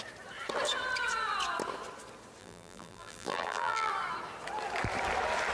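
Tennis rally: racket strikes on the ball every second or so. Twice, about a second in and again halfway through, a woman player gives a long, falling grunt with her shot.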